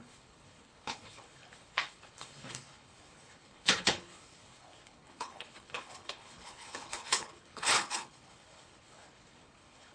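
Small metal parts clicking and clinking against the Myford lathe's cross-slide as they are handled and set in place. Scattered sharp clicks, the loudest two close together a little before halfway and a cluster about three-quarters through.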